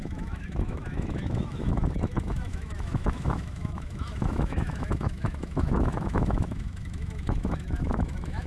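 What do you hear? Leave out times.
Indistinct voices of people over a loud, rumbling noise that goes on throughout.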